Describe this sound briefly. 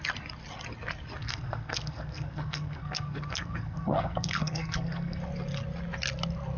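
Close-miked eating: a person chewing and biting food, with frequent sharp, irregular crunches and clicks.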